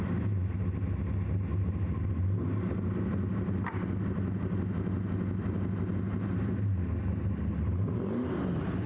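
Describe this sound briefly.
A 1969 Camaro's 509-cubic-inch big-block V8, fed by dual Holley Dominator carburettors, idling loudly.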